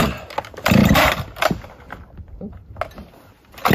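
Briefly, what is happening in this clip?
Husqvarna 445 two-stroke chainsaw being started.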